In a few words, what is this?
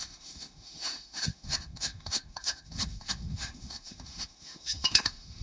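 scraping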